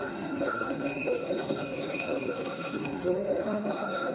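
Modern articulated low-floor tram running past close by on street track, its steel wheels squealing on the rails in high tones that come and go over a steady rumble.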